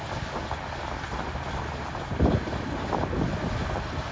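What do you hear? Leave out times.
Komatsu D61PX crawler bulldozer's diesel engine running under load while pushing sand, with its steel tracks clanking and knocking irregularly.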